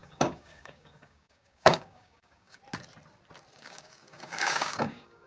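Handling noise as small objects are set down by hand: two sharp knocks and a lighter one, then a short rustling scrape about four seconds in as a plastic tub is moved.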